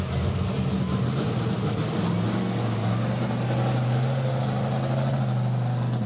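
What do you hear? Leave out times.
1965 Chevrolet mega truck's engine running hard under load on a truck-pull run.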